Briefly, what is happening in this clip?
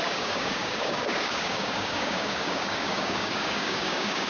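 Shallow forest stream babbling steadily over stones and pebbles.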